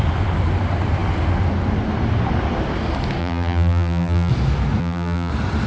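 Steady road traffic noise: a continuous low rumble of vehicles passing on a city street.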